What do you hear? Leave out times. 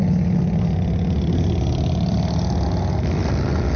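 Motorcycle engine pulling away and accelerating.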